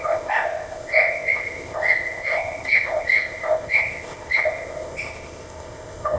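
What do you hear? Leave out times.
Dachshund baying at a wild boar.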